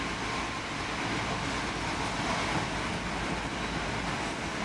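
Steady running noise inside a moving X10 electric commuter train: an even rumble and rush of the carriage under way.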